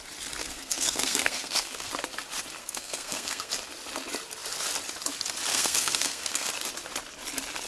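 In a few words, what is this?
leaf litter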